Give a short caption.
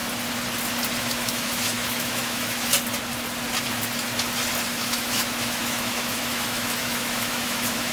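Aerosol spray paint cans hissing.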